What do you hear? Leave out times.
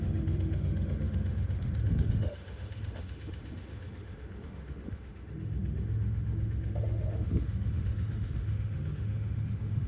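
1940 Ford pickup's flathead V8 running steadily at idle.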